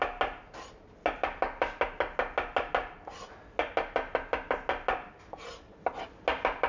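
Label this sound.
knife chopping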